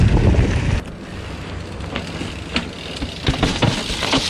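Mountain bike on a rough trail descent: wind rumbles on the microphone for the first second, then cuts off abruptly. After that comes a quieter stretch of scattered sharp clicks and knocks from the bike on the rocky ground.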